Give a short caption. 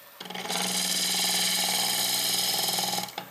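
A gouge cutting a spinning wooden blank on a wood lathe: a steady rushing, scraping noise of shavings coming off the wood.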